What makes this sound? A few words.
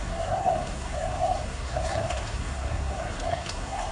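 bird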